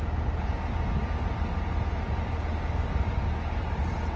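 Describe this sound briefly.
KiHa E130-series diesel railcar idling while standing at the platform: a steady low engine rumble.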